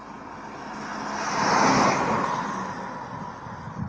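A vehicle passing close by: its noise swells to a peak about two seconds in, then fades away.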